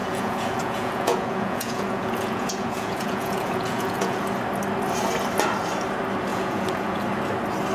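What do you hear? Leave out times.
Metal ladle knocking a few times against a stainless stockpot and tray as boiled pork pieces are lifted out of broth, with liquid dripping and sloshing, over a steady background hum.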